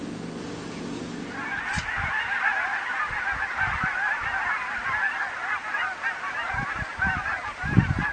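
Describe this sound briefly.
A large flock of geese calling together.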